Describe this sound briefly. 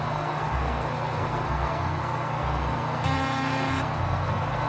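Semi truck engine running steadily with a low rumble.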